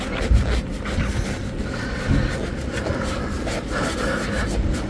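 Rag wiping and scrubbing across a dirty plastic panel in the engine bay, a dry scratchy rubbing in short strokes, with a soft bump about half a second in and another a little past two seconds.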